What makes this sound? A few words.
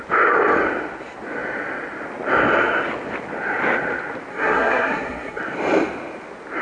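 breathing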